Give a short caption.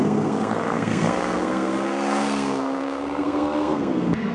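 Classic road-racing motorcycles running hard past one after another, their engines revving high, the pitch rising and falling again and again as the bikes brake, shift and accelerate through the corners.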